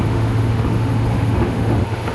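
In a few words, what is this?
boat engine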